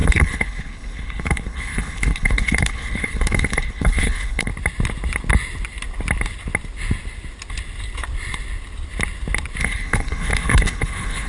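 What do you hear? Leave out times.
Mountain bike rolling fast over rocky dirt singletrack: a steady low rumble of tyres on stones and wind on the camera, broken by frequent sharp knocks and rattles as the bike hits rocks.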